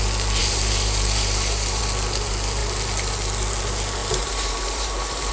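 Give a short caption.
Chopped tomato and peanuts sizzling in oil in a nonstick kadai as they are stirred with a silicone spatula.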